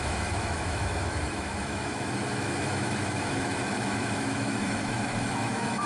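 Steady dark drone of a horror film score: an even hissy wash with a low rumble underneath, with a few short high notes coming in near the end.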